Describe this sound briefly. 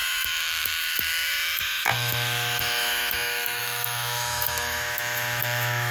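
Barber's electric hair clippers buzzing steadily, with frequent sharp clicks throughout. A low hum comes and goes.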